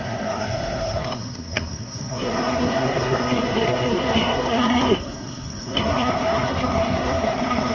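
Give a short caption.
The axis servo drives of a Bridgeport EZ-Trak DX II CNC mill whine steadily as the table is jogged in four separate moves, each starting and stopping sharply.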